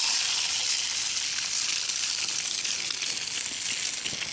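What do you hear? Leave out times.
Sausages and eggs sizzling in hot oil in a metal pan lid over a gas camping stove, with a few light taps and scrapes of a carved wooden spatula.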